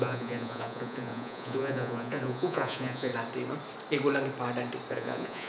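A man talking in Sinhala. Behind his voice runs a steady high-pitched insect trill, like crickets.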